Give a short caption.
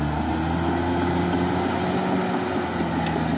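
Caterpillar D6R XL bulldozer's diesel engine running hard while the dozer pushes brush and felled trees, its note dipping and recovering several times as the blade takes load.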